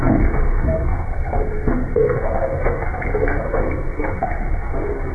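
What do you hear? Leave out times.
Aquarium water sounds played slowed down: irregular low blips and gurgles of bubbles and drips over a steady low hum.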